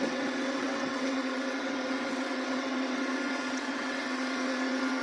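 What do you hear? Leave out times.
Crane machinery running with a steady droning hum and a constant low whine while it hoists a heavy suspended load.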